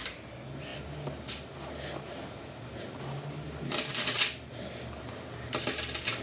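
Plastic sewing clips rattling in their clear plastic box as a hand rummages for them, in two short clattering bursts, the first about four seconds in and the second near the end.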